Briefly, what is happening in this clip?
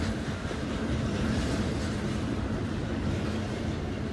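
Double-stack intermodal freight cars rolling past at close range: a loud, steady rumble of steel wheels on rail. Thin high-pitched wheel squeals come and go over it.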